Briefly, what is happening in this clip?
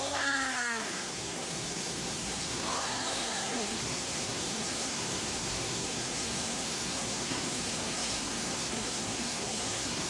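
A waterfall rushing steadily.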